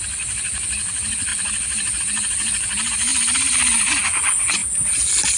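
Shimano Curado baitcasting reel being cranked, a fast, fine ticking whirr over a steady high hiss, with a few sharp clicks near the end.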